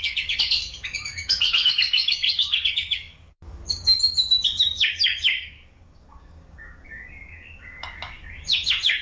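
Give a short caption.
White-rumped shama singing in full voice, running through its repertoire.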